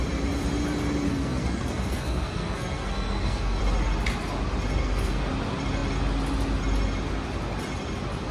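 Hong Kong double-decker electric tram running along its rails, heard from the upper deck: a steady low rumble and rattle, with a faint low hum that rises twice and fades.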